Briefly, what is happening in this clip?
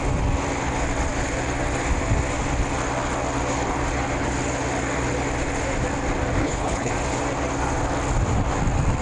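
Goodyear Blimp's piston engines and propellers running steadily.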